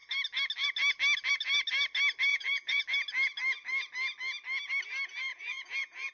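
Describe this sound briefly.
Peregrine falcon giving its rapid, repeated kak-kak-kak call, a long unbroken run of notes.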